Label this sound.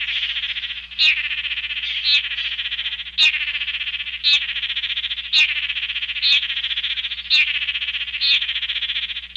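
manakin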